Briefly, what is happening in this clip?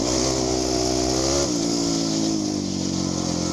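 Sport quad (ATV) engine running hard on a dirt road, its pitch rising and dropping repeatedly as the rider accelerates, shifts and backs off for bends, with a steady hiss over the top.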